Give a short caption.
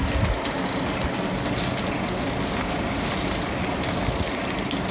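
Continuous band sealing machine running with a steady mechanical hum from its drive motor, chain-driven rollers and cooling fan.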